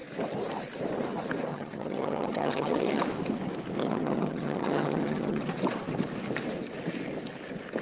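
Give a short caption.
Mountain bike descending a dirt and rocky trail: a steady rush of tyres on loose ground and wind on the microphone, broken by many sharp knocks and rattles as the bike goes over rocks and bumps.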